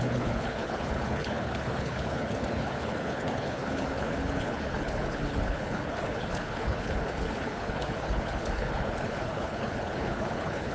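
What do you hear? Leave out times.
Steady rain falling, with scattered drops pattering and wind in the background.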